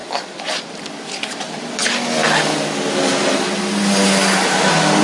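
A few light scrapes and taps of a spatula stirring spice paste in the pan. Then, from about one and a half seconds in, a steady engine hum from a motor vehicle grows louder.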